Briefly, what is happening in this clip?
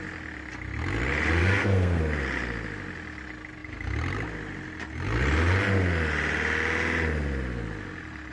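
Fiat 1.9 TD four-cylinder turbodiesel of a homemade 4x4 tractor revved up and let back down again and again as it tries to drive out of deep mud.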